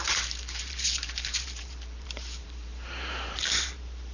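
Paper being handled and rustled: a few short rustles in the first second and a half, then a louder rustle about three and a half seconds in.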